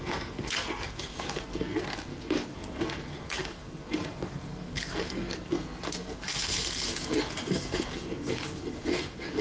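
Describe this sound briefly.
Close-miked crunching and crackling of crushed frozen ice being chewed and scooped with a wooden spoon from a bowl: a continuous run of sharp crunches.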